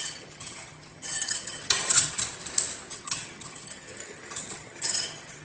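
Raw dried tagliatelle nests crackling and rustling faintly as they are picked up by hand and set into a baking dish. The sound comes in several short, crisp, scattered bursts.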